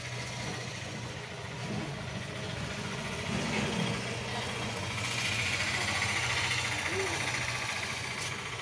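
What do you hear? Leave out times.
Screwdriver working the screws of a wood router's plastic motor housing.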